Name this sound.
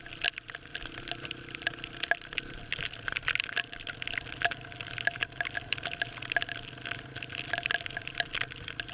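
rain on camera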